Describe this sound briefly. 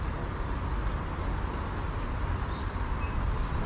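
Park ambience: birds chirping in quick rising and falling whistled calls over a steady low rumble.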